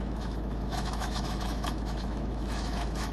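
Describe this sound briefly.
Steady low hum inside a stationary car.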